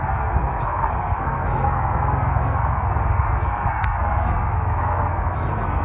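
A putter tapping a golf ball once, a single sharp click about four seconds in, over a steady background rumble and hiss.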